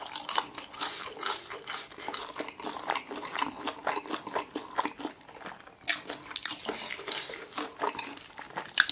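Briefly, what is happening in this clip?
Close-miked chewing and biting of boneless chicken feet coated in sticky sauce: a dense run of wet, crunchy mouth clicks, broken by a few brief pauses.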